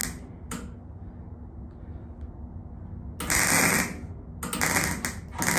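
Air spray gun hissing in bursts as its trigger is pulled and released, laying gold paint on a motorcycle frame: two quick bursts, a pause of about two and a half seconds, then a burst of about a second and two shorter ones. A low steady hum sits underneath.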